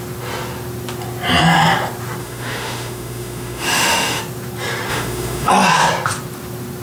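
A man breathing hard from squatting exercise: three loud, breathy exhales about two seconds apart, the last the loudest, a couple with a little voice in them. A faint steady hum runs underneath.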